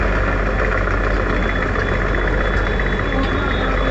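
Steady background hum with a faint high tone, with no distinct knocks or clicks standing out.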